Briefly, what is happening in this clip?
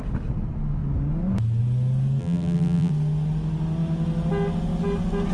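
Single-turbo BMW 335i's N54 3.0-litre inline-six heard from inside the cabin, pulling hard under full throttle.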